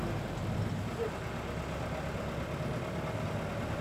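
Steady engine and road noise heard from inside a vehicle driving through heavy rain, mixed with the noise of the rain on it.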